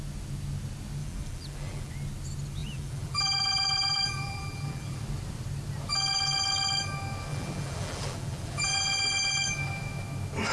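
A phone ringing: three rings of about a second each, spaced a couple of seconds apart, each a bright steady chord of tones. A rustle of bedding follows near the end.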